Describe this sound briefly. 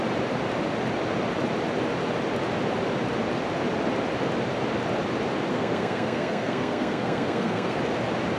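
Steady rushing of a river.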